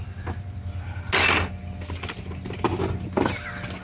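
Tools being handled and set down: one sharp metallic clatter about a second in, then two lighter clinks near the end.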